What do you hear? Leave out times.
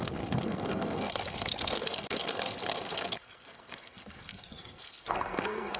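Wind and road noise on the camera while cycling.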